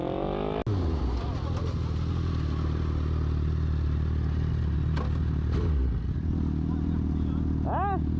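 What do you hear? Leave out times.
Motorcycle engines heard from the rider's on-bike camera, running steadily.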